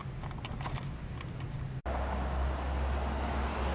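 Outdoor background noise with a few faint clicks, then, after an abrupt cut about halfway through, a louder steady low rumble.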